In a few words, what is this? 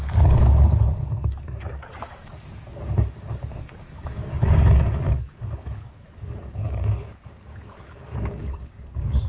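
water splashing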